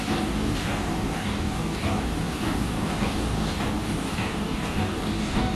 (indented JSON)
{
  "title": "Maribor, Obrezna ulica - metal workshop, punch",
  "date": "2012-05-30 11:58:00",
  "description": "a punch or something similar at work",
  "latitude": "46.56",
  "longitude": "15.62",
  "altitude": "279",
  "timezone": "Europe/Ljubljana"
}